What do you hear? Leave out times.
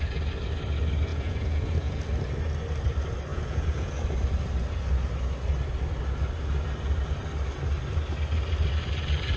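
HO scale model trains running on track.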